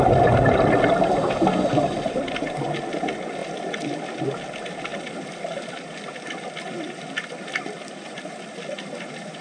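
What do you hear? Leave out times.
Muffled underwater ambience.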